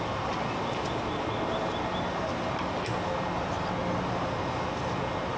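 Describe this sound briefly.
Microfiber towel wiping waterless wash over car paint, against a steady low background rumble.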